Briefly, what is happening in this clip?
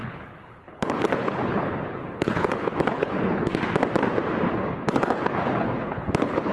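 Aerial fireworks bursting in the sky.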